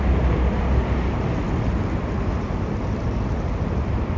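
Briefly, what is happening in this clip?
Steady city traffic noise.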